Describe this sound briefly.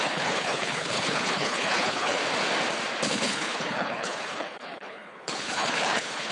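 Several machine guns on a firing line firing long, overlapping bursts of automatic fire, making a near-continuous stream of shots.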